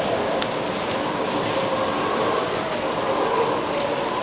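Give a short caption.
Steady high insect trilling, with distant mantled howler monkeys roaring.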